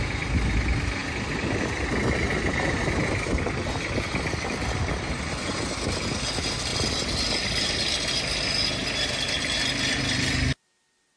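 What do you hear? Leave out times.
Compact utility tractor's engine running at low speed while towing a light aircraft.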